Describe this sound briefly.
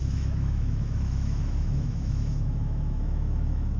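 Off-road vehicle engine running steadily as it drives through a muddy trail puddle.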